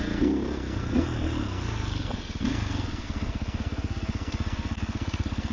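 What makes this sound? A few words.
motorcycle engine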